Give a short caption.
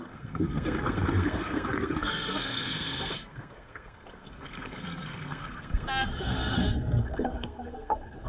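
Scuba diver breathing through a regulator underwater.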